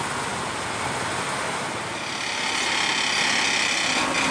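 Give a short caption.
Diesel trucks driving slowly over a railway level crossing one after another, their engines running at low speed.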